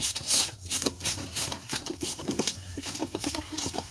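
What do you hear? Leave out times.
Knife scraping the scales off a mudfish in a stainless steel basin.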